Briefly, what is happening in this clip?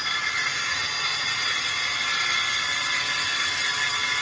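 Bevel Mate EBA-12 handheld electric pipe beveler spinning up with a rising whine.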